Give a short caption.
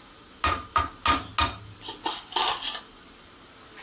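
Utensil stirring sugar into water in a stainless steel pot.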